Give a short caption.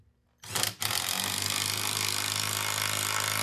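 Cordless impact driver with a socket driving a lag bolt through a wooden bracket into a wooden post.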